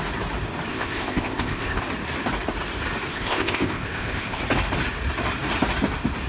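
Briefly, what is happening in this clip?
Train running along the track, heard from aboard: a steady rumble and clatter of wheels on the rails.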